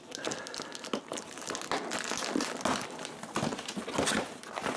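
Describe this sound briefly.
A worn cardboard shipping box being opened by hand: flaps pulled and folded back.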